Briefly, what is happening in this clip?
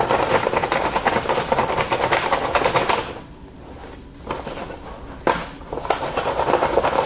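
Pencil scratching back and forth across paper pressed against a baby gate, making a texture rubbing while the paper is slid along.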